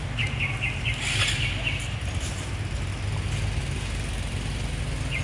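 A steady low outdoor rumble, with a quick run of four short high chirps under half a second in and a single chirp near the end.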